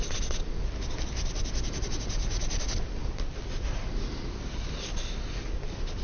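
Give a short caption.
Pencil shading rapidly back and forth on watercolour paper: a scratchy scribbling in long stretches.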